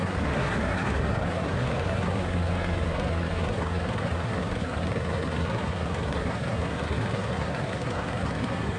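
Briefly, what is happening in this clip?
Steady low hum of a motor vehicle engine running, over an even haze of road noise.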